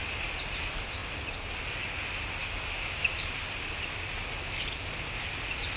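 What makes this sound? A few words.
birds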